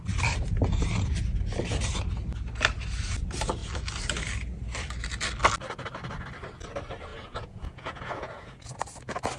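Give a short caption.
A bone folder scraping along folded paper to sharpen the creases, with paper rustling and sliding on the table. A few sharper clicks and taps stand out among the strokes.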